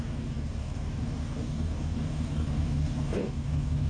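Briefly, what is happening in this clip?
Engine of a flame-painted vintage hot rod coupe running at low speed as the car drives slowly closer, growing steadily louder.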